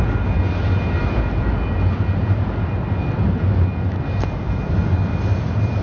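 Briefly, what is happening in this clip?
Union Pacific freight cars rolling past on the rails, a steady loud low rumble of steel wheels with a thin, steady high tone running over it.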